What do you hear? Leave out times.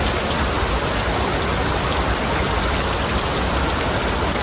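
Steady flowing water with a dense, constant patter of falling drops, even and unchanging throughout.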